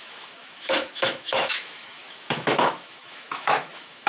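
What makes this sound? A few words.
screwdriver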